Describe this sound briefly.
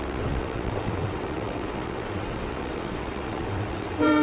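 Passenger train running steadily along the track, heard from inside a coach.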